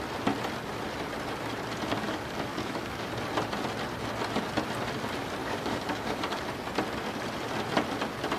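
Steady rain falling, with scattered individual drops tapping.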